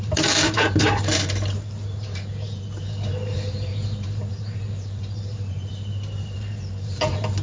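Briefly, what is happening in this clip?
Metal scissors clinking and clattering as they are handled and set down on a table.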